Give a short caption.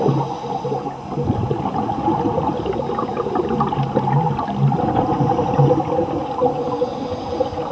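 Scuba divers breathing through their regulators underwater.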